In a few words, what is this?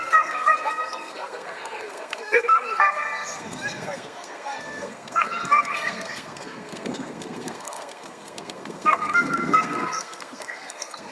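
dog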